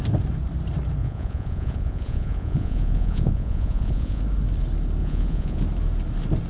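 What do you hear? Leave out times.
Inside a moving car's cabin on a wet road in the rain: a steady low rumble of engine and road noise.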